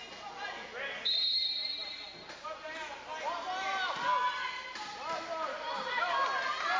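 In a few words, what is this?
referee whistle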